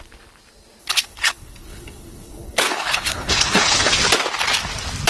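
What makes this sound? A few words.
rifle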